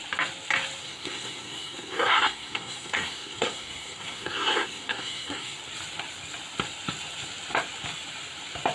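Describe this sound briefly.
Sliced onions being stir-fried in oil in a frying pan: a spatula scrapes and knocks irregularly against the pan, over a faint steady sizzle.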